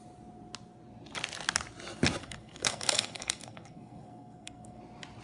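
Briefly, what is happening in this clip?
Thin plastic produce bags and wrap crinkling in two short bouts as produce is handled, with a soft knock between them.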